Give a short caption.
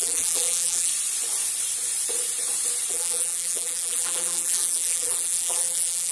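Chopped onion and a bay leaf sizzling in hot oil in a pan, stirred with a wooden spatula that scrapes and taps against the pan now and then.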